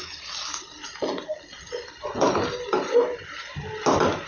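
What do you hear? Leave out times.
Silicone spatula stirring thick mashed potato and pea stuffing in a nonstick pan, making irregular soft scrapes and knocks against the pan.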